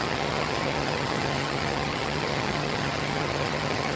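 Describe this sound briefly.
Heavy rain falling steadily: a dense, even hiss.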